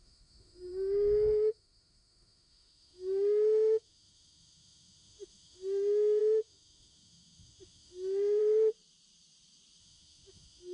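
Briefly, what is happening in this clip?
Mouth-blown reed decoy call for emerald doves.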